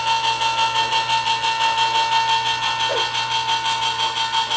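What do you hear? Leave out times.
Hamilton Beach electric can opener running steadily as it turns a jumbo-size can and cuts the lid free: a continuous motor whine with a fast, even pulsing.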